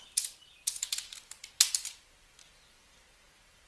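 Typing on a computer keyboard: a quick run of keystrokes in the first two seconds, the last one the loudest.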